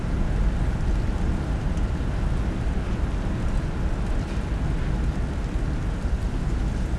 Berlin Bürknerstr., backyard window - strong wind, light snow
constant drone of strong wind in my backyard, effects of a storm hitting the north of germany.
(PCM D50, EM172)
Berlin, Germany, December 2013